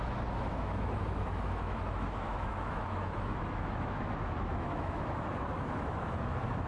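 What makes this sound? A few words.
traffic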